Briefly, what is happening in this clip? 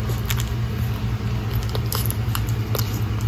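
Newborn French bulldog puppies squirming in a whelping box, making faint scattered clicks, smacks and rustles over a steady low hum.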